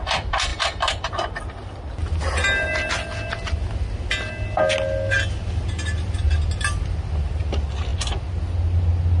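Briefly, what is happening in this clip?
Steel bolts and sawmill bed parts clinking and tapping as they are handled and fitted together: scattered sharp clicks.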